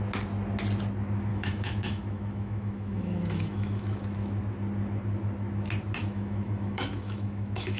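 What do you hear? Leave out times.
Metal fork and spoon clinking against a plate and a bowl while mashed avocado is worked and stirred into a milky mixture: irregular sharp clicks over a steady low hum.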